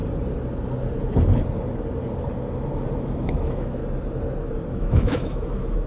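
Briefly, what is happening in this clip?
Car's engine and tyre noise running steadily, heard from inside the cabin while it drives along a highway.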